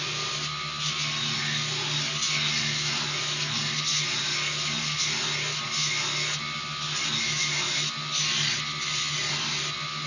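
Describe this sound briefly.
A stationary woodworking machine running with a steady hum as a wooden hammer-handle blank is worked against it.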